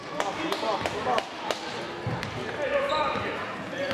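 Basketball being dribbled on a hardwood gym floor: a series of sharp bounces about every third of a second, thinning out about two and a half seconds in, over background crowd voices.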